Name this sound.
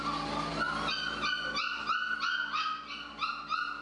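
puppy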